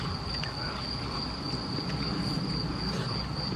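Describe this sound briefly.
Crickets chirping steadily as a continuous high-pitched trill, over a low rumble. A few light clicks of tableware.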